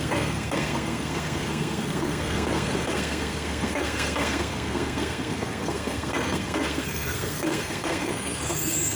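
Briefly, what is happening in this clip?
Tezgam Express passenger coaches rolling slowly past, wheels clicking over the rail joints.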